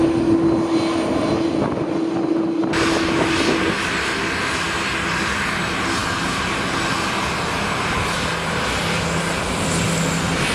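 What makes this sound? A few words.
aircraft engine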